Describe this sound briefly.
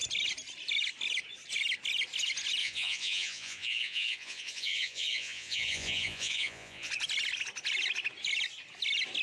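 A flock of caged budgerigars chattering: a dense, unbroken stream of rapid high chirps and warbles.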